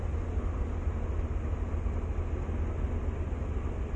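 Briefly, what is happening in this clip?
A river vehicle ferry's engine droning steadily and low.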